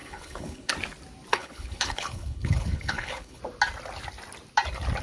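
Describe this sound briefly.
Wet squelching of raw duck pieces being mixed by hand with mashed fermented tofu marinade in a stainless steel pot, with scattered sharp clicks as a utensil or fingers knock the pot.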